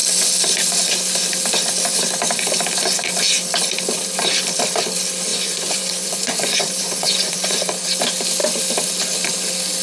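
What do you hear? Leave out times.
Mutton pieces and onions sizzling in oil in a pot, with a spatula stirring and scraping against the pot.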